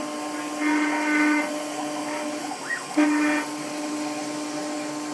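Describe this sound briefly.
New Hermes Vanguard 4000 engraving machine running a job, its diamond drag bit spinning as it engraves anodized aluminium. A steady hum runs under a pitched whine that starts and stops in short spurts as the head moves.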